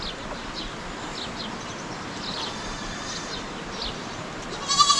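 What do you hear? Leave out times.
Small livestock bleating.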